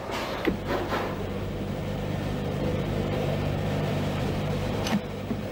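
Steady low machine hum of running desktop computers and their CRT monitors in a small room, with two brief knocks.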